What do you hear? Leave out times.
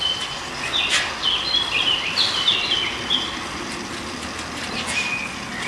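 A songbird singing a long run of short, quick chirping phrases, with a couple of shorter phrases later on, over faint background noise.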